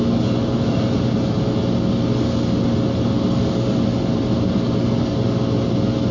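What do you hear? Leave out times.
Steady electrical appliance hum with a constant low tone.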